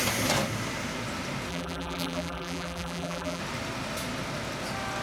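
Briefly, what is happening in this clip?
Seibu 2000 series electric train standing at a platform.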